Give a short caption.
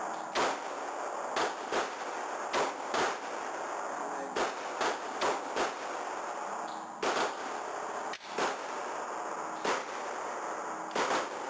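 Glock 23 pistol fired over and over at an indoor range: about forty sharp shots at an uneven pace, some in quick pairs, with a steady background noise between them.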